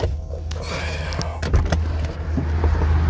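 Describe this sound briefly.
Lexus LS460's V8 idling as a steady low hum.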